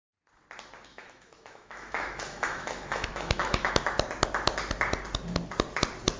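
A small group applauding: scattered, separate hand claps over a low murmur. The clapping starts about half a second in, swells about two seconds in and dies away near the end.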